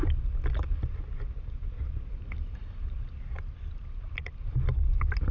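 Water noise on a scuba diver's camera: a steady low rumble with scattered clicks and crackles, the rumble growing louder about four and a half seconds in.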